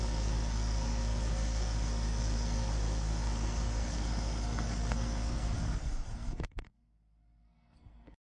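Outdoor air-conditioner condensing unit running, a steady hum of compressor and condenser fan. A few bumps come around five and a half seconds in, then the sound cuts off suddenly about six and a half seconds in.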